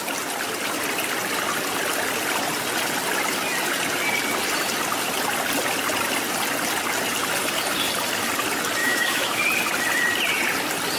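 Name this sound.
running water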